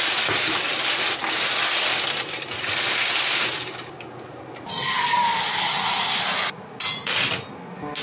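Thin plastic shopping bag rustling loudly as groceries are pulled out of it. It is followed by a steady rushing noise for about two seconds, then several sharp knocks and clicks near the end as a saucepan is handled on the gas hob.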